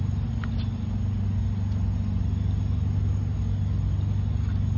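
A steady low rumble of motor vehicle noise, with a faint tick about a second in.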